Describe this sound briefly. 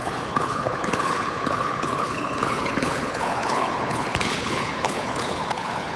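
Pickleball paddles striking a hard plastic ball during a rally, sharp pocks at irregular intervals, over a steady background hum.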